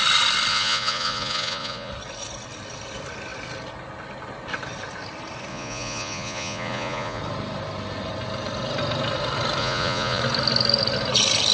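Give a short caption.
Old Japanese bench drill press running with a steady motor hum while a twist drill bores through square steel tube.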